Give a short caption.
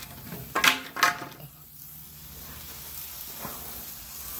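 Handheld gun-style fountain firework burning.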